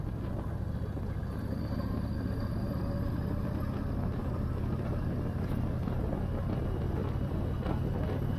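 Yamaha Raider cruiser's V-twin engine running steadily at road speed, heard from the rider's seat, with road and wind noise. It gets slightly louder near the end.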